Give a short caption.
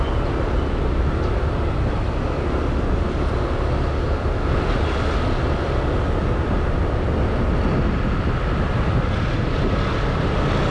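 Steady road and wind noise from riding a motor scooter in traffic, the low end heavy with wind buffeting the microphone.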